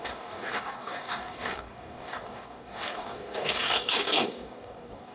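Light rustling and scratching as crinkled paper coffee-filter wings and a strand of craft pearls are handled on a tabletop, with a louder, brief scratchy rustle about three and a half seconds in.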